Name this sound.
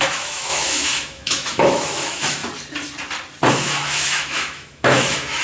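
scrubbing brush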